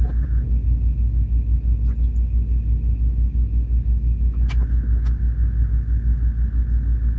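Steady low machine rumble with an even pulse, about six a second, under a faint high whine that steps up in pitch about a second in and drops back near five seconds; a few light clicks.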